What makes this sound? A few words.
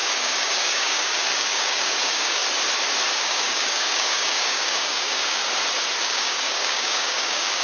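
water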